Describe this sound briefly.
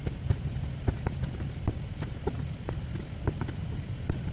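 Aari hook needle punching in and out of fabric stretched taut on an embroidery frame while chain-stitching an outline.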